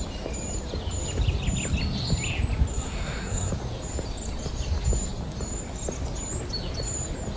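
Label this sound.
bird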